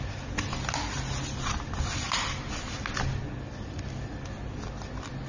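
Hands handling paper: a lined notepad rustling and sliding into place on a clipboard, with a few taps and a sharp click about two seconds in, then quieter handling as the pen is uncapped.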